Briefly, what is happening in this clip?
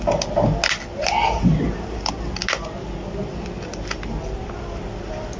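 A few sharp, short clicks and taps as a smartphone is handled and turned over in the hand against a hard tabletop.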